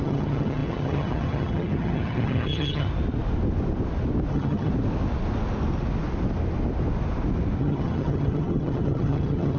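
Steady wind and road noise from a Ford Freestyle diesel driving at speed on a concrete highway, with a short beep about two and a half seconds in.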